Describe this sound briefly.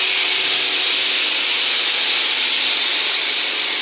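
Gravity-feed spray gun hissing steadily as it sprays paint onto a car body.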